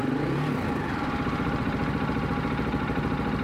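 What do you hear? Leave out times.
Husqvarna 701's single-cylinder engine running at idle, with three brief throttle blips.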